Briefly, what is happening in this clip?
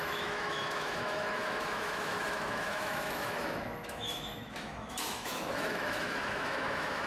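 Electric overhead crane and chain hoist travelling along its runway, a steady mechanical hum with a held whine.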